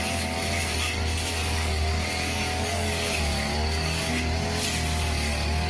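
Two-stroke engine of a '328' backpack brush cutter running at high speed, its short blade cutting through tall grass. The engine pitch wavers and dips a few times as the blade bites into the growth.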